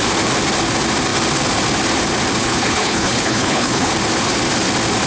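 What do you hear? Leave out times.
Cessna 172's four-cylinder Lycoming IO-360 engine and propeller running at steady power, heard as a constant drone inside the cabin with a faint steady hum.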